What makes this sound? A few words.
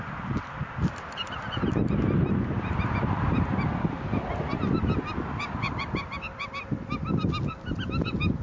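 birds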